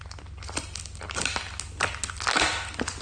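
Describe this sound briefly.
Hands stretching, folding and squishing sticky glossy slime, making rapid clicking and crackling sounds.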